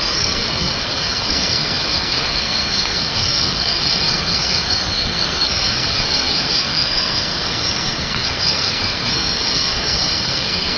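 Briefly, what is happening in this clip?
Insects chirping in even, pulsed trains over a soft steady hiss.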